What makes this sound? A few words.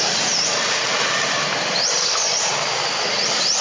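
bird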